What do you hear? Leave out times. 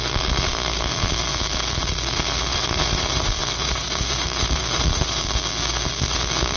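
MIG welding arc from a Lincoln Power MIG 215 running 0.035-inch ER70S-6 steel wire under CO2 shielding gas, laying a bead on quarter-inch steel plate.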